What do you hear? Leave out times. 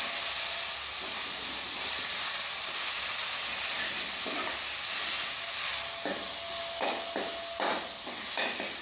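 Boiled mushrooms frying in onion and tomato masala in a black kadai, a steady sizzle, while a metal ladle stirs them, scraping and knocking against the pan.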